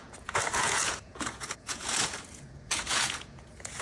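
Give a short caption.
Raw chicken wings set down one at a time onto a foil pan heaped with crisp snack chips, each landing giving a short crackle of chips and foil.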